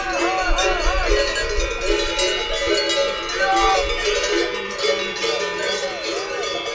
Ascending cows and their farmer. recorded at 2000 meters up the mountain. WLD
Gsteigwiler, Switzerland, 1 August 2009